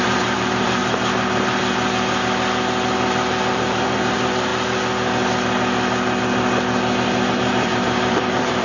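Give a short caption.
Tiller-steered boat motor running under way, a steady engine drone with wind and water rush.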